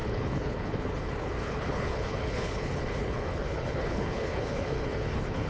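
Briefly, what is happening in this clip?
Steady wind and road rumble on the microphone of a camera carried on a moving bicycle, with the sound of motor traffic going by.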